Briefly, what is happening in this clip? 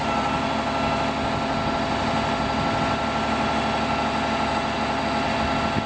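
Diesel engine of a 1989 Unimog FLU419 SEE tractor running steadily, its note shifting a few times as the load changes.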